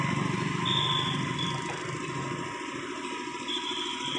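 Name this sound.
excavator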